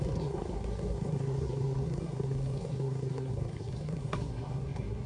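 Steady low engine hum, like a vehicle running nearby. A tennis racket strikes a ball once, sharply, about four seconds in.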